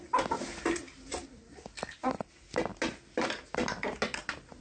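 Irregular light knocks and clatters, about two or three a second, with quiet gaps between them.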